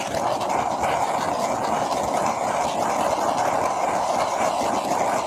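Handheld torch burning with a steady hiss as its flame is passed over wet acrylic pour paint to pop air bubbles.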